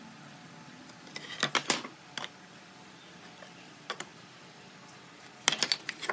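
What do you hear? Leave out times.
Pine boards and a metal speed square being handled on a wooden workbench: four short clusters of light clacks and knocks as boards are set on edge and the square is laid against them, over a faint steady hum.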